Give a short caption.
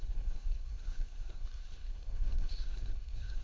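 Wind buffeting the camera microphone: a low rumble that rises and falls unevenly, with a few faint, short, high chirps over it.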